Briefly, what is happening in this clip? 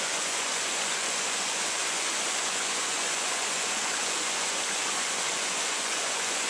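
A small river pouring over a low weir and across rock shelves, making a steady rushing of falling and flowing water with no breaks.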